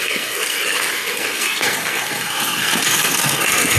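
Heavy rain pouring down: a steady hiss with scattered drips and taps, growing louder about three seconds in, with a short low bump near the end.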